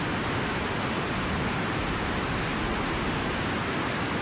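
Steady rush of churning water and surf, one even loud hiss with no breaks.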